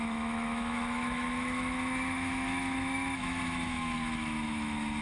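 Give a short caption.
Onboard sound of a Triumph Daytona 675's three-cylinder engine at racing speed. The engine note climbs and falls with throttle and gearshifts.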